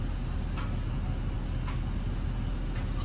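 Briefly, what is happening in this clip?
Steady low rumble of a vehicle idling, heard from inside the cab, with scattered faint light clicks.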